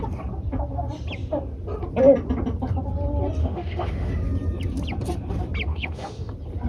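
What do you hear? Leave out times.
A flock of young gamefowl chickens calling in short, scattered notes.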